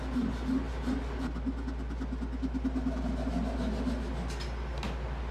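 Small Japanese pull saw cutting through oak by hand, in quick back-and-forth strokes of about four or five a second that stop after three or four seconds. A single sharp clack comes near the end.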